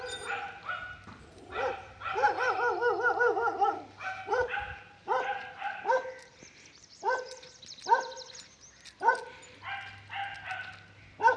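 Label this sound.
dog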